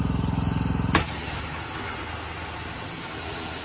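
A pressure washer running, its motor giving a fast pulsing hum; about a second in the spray snaps on and a steady hiss of the high-pressure water jet on the cast-iron manhole cover carries on, with the motor's hum underneath.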